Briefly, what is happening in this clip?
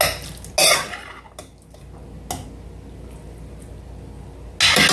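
Metal slotted spoon scraping and clanking against a stainless steel pot while scooping out cooked cabbage, in short bursts.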